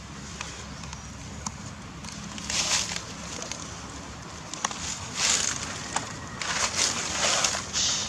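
Dry leaf litter rustling and crackling in several short bursts as a baby macaque moves about in it, with a few small clicks between.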